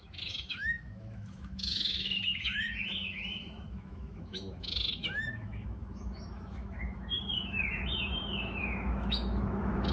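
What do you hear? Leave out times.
Common iora of the black-headed form singing in a bamboo cage: clusters of quick, short, falling whistled chirps, several bursts in a row.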